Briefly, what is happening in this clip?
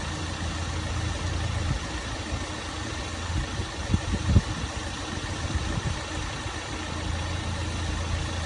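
A car engine idling steadily in a low, even hum.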